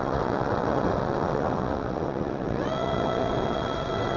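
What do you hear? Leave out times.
Wind rushing over the onboard microphone of a Techone Neptune RC flying wing, with the high, steady whine of its electric ducted fan.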